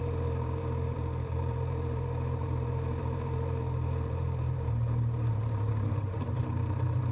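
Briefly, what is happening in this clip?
Massey Ferguson 1523 compact tractor's diesel engine running steadily at working speed while scraping, its note shifting slightly a couple of times.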